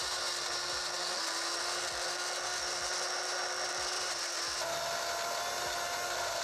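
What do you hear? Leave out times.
Tefal Fruit Sensation blender's motor running steadily as its small chopper jar grinds onion and garlic with a little oil into a paste.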